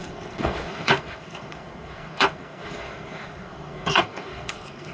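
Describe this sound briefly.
Camping gear being handled while a camp is set up.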